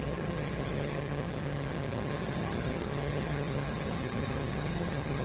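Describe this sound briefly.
BTS Skytrain electric metro train pulling into an elevated station platform and coming to a stop. The trains give a steady rumble with a few steady whining tones over it.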